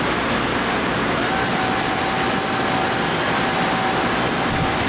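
Handheld orbital sander running on a wooden cabinet part, its steady whine coming in about one and a half seconds in, over a constant background rush of shop machinery.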